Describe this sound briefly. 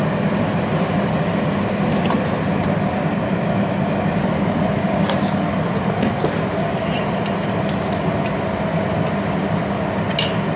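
Stick welding with a MultiPro VRD MMA 400 A-MZ IGBT inverter welder set at about 155 amps, using a 4 mm LB-52U electrode.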